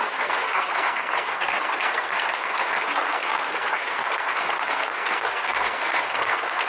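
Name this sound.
applause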